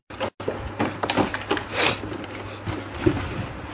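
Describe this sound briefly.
Handling noise from a cardboard box with a polystyrene tray and loose plastic wrap: irregular rustling, crinkling and small knocks.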